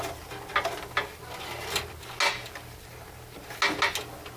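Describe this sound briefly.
Scattered sharp knocks and clicks of plastic drain pipe and fittings being handled and fitted, at irregular intervals.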